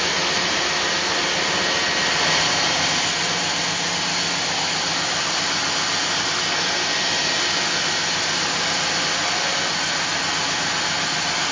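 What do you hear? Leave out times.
M7130 hydraulic surface grinder running, its 12-inch abrasive wheel grinding a flat steel workpiece as the table traverses beneath it: a steady grinding hiss over the machine's hum.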